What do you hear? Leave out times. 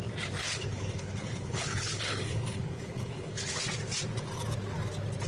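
Graphite pencil shading on drawing paper: several short, faint strokes over a steady low hum.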